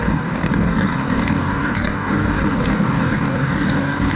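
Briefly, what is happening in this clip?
Can-Am Spyder F3-S's Rotax 1330 inline three-cylinder engine running under way, its pitch rising and falling with speed, heard from an onboard camera with wind buffeting the microphone.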